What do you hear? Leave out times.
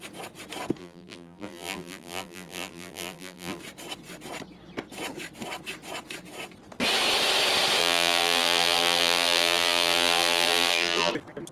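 Portable jobsite table saw running and ripping thin wood strips, a steady loud whine.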